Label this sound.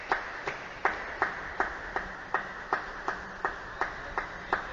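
clapping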